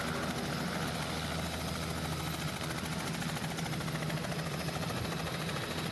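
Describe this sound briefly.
Light helicopter's engine and rotor running steadily on the pad.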